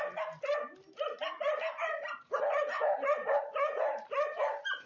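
Many dogs barking together in a crowded space, a continuous run of rapid, overlapping barks and yips.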